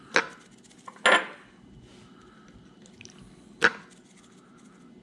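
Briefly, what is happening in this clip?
Raw fish fillets being handled and turned over on a plate, with a few short sharp taps and clinks against the plate.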